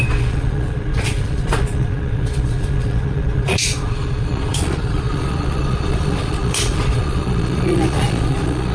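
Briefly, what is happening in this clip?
A few sharp clicks as a gas-stove burner is lit with a hand-held lighter.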